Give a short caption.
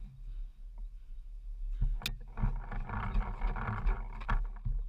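Rumbling wind and handling noise on a wearable camera's microphone as a paintball player moves through dry grass and brush, with scattered knocks and two sharp cracks.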